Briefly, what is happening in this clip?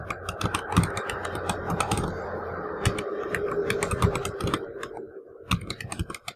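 Computer keyboard being typed on quickly, a fast run of key clicks as word after word is entered.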